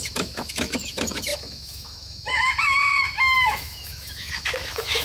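A rooster crowing once, about two and a half seconds in, lasting just over a second. Faint clicks and rustling come before and after it.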